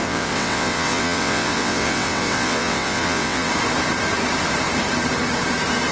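Hand-held hot air welders for heat-welding TPO roofing membrane, their blowers running steadily with a faint high whine.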